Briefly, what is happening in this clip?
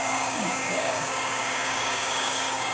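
Handheld hair dryer running on its low setting: a steady rush of air with a thin whine, swelling a little in loudness now and then.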